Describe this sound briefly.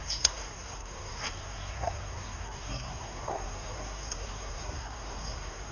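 Riverbank ambience: a steady low wind rumble with scattered short, high bird chirps and a few sharp clicks.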